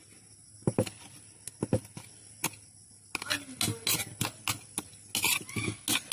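Chili peppers being crushed by hand in a plastic bowl of dipping sauce: faint, sharp little clicks and crackles, a few scattered at first, then coming quicker from about halfway.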